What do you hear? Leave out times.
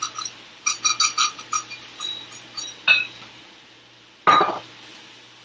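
Chocolate chips clinking and rattling against a metal measuring cup as they are shaken out, in two runs of quick small clinks.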